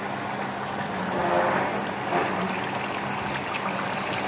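Chicken curry bubbling in a pot on the stove: a steady simmer full of small pops, over a low steady hum.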